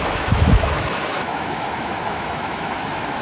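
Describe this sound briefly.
Steady rush of river water flowing by a waterfall.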